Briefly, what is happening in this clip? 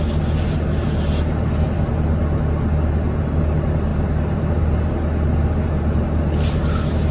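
Car engine idling with a steady low hum, heard from inside the cabin.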